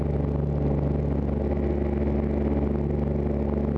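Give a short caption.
RV-6 light aircraft's piston engine and propeller running, heard inside the cockpit.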